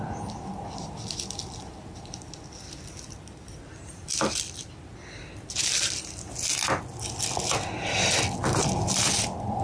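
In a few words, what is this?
model parts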